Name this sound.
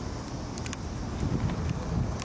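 vehicle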